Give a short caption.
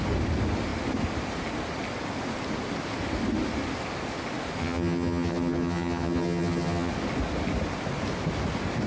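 Heavy rain falling steadily, with thunder rolling in low rumbles that swell and fade several times.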